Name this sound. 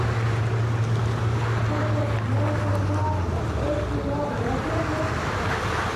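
engine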